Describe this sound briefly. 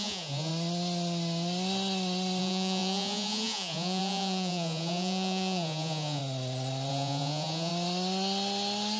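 Stihl MS 261 C-M two-stroke chainsaw cutting a downed white pine log. The engine revs up and its pitch sags and recovers as the chain bites into the wood.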